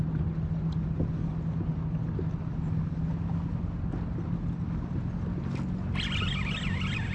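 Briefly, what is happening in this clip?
A motorboat engine running steadily as a low drone.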